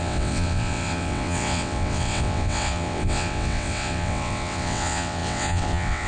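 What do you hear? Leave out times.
Wahl electric hair clipper buzzing steadily as it trims short hair at the back and side of a head.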